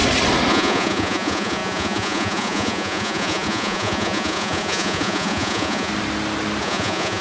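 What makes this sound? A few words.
barbell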